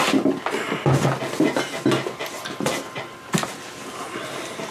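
Handling noise as gear is rummaged in a bag and a plastic coffee canister is lifted out: irregular rustles and knocks, the loudest about a second in.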